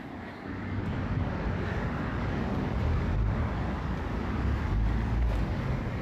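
Outdoor ambience: steady traffic noise with wind buffeting the microphone, which brings low rumbling gusts about three and four and a half seconds in.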